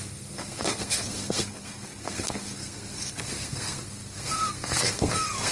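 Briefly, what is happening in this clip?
Yorkshire terrier digging and scrabbling at a duvet, the bedding rustling and scratching in quick irregular strokes, with a few short high whines.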